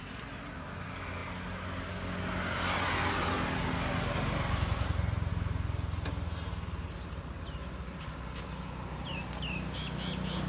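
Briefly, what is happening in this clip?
Road traffic passing: two vehicles swell up and fade away.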